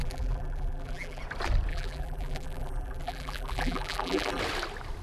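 Wind rumbling on the microphone while a hooked barramundi splashes at the pond surface: a short splash about one and a half seconds in and a bigger one about four seconds in.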